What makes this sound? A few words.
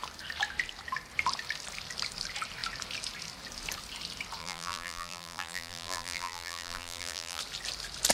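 door creak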